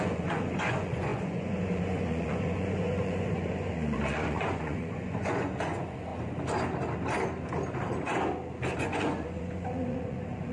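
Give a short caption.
Long-arm excavator's engine and hydraulics running steadily while its bucket digs into clay soil.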